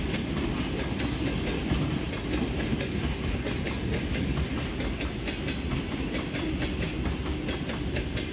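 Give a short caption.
Freight train of railway tank cars rolling past at speed, the wheels running steadily over the rails without a break.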